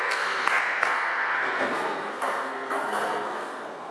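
A table tennis ball clicking sharply several times at uneven intervals as it bounces, over a loud, steady hiss of background noise that eases towards the end.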